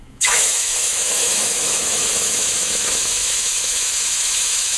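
Wet curry paste of garam masala, turmeric and curry powder hitting hot oil in a pot about half a second in, starting suddenly and then sizzling with a steady hiss.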